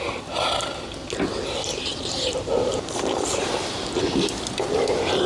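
Eating sounds at a table: scattered small clicks of spoons and chopsticks against dishes, with soft chewing and mumbling, then a loud breathy huff about four and a half seconds in as someone breathes out around a mouthful of food that is too hot.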